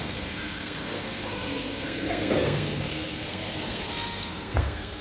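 Steady hissing background noise, with two short low thumps about a second apart near the end.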